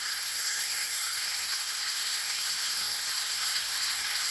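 Compressed air blowing out of the end of a coiled air hose in a steady, loud hiss. The line is fed through only a conventional water trap and regulator, and the air still carries water.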